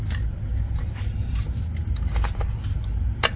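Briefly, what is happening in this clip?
Scattered small clicks and light scrapes of a 3D-printed carbon-fibre PLA battery tray being pressed and test-fitted onto an RC crawler chassis.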